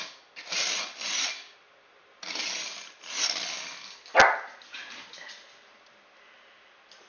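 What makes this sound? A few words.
dog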